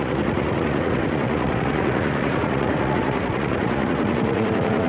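Aircraft engine sound on an old film soundtrack: a loud, steady, dense drone, with a rising engine tone coming in near the end.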